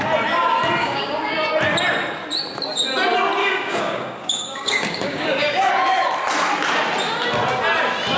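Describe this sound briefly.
Gymnasium basketball game sound: spectators' voices and shouts over a basketball dribbling on the hardwood floor.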